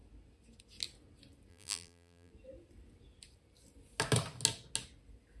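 Hard plastic pens handled and knocked together: a few scattered sharp clicks, then a louder quick run of clacks about four seconds in.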